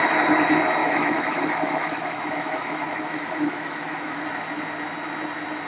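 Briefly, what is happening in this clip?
Electric blender running steadily, puréeing cooked pumpkin with water.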